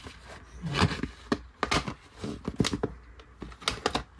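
Clicks and rattles of a clear plastic pen case being opened and a needle-tip pen pulled from it: about five sharp plastic clicks, the loudest about two seconds in.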